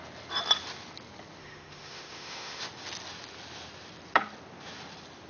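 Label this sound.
clinking objects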